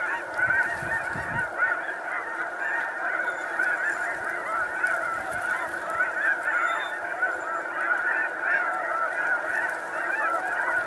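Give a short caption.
A dense chorus of snow goose calls, many overlapping honks at an even level.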